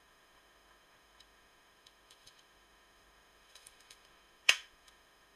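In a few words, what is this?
pocket knife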